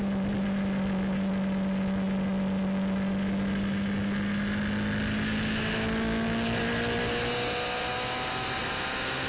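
Norma MC20F sports prototype's engine heard onboard, held at a nearly steady pitch in fourth gear through a long bend, then rising as the car accelerates out of it from about five and a half seconds in.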